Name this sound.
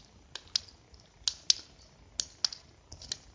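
clicks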